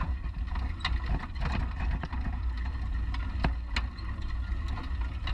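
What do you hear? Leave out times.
Wind buffeting a GoPro's microphone on a moving bicycle, a steady low rumble, with scattered knocks and rattles from the bike and its metal basket rolling over the road.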